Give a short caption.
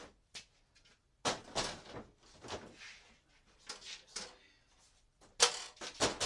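Hard objects being handled, moved and set down.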